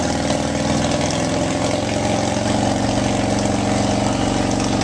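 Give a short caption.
Motorcycle engine running with flamethrower exhausts firing.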